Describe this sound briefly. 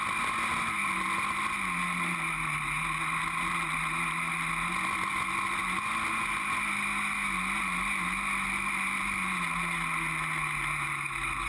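Honda TRX400EX quad's single-cylinder four-stroke engine running under riding load, its pitch rising and falling repeatedly as the throttle is opened and eased off, over a steady rushing noise.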